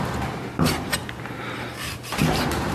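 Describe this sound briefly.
Cleaver slicing raw pork liver into strips on a wooden chopping block: soft, wet slicing and scraping strokes, with a few sharp knocks of the blade against the board.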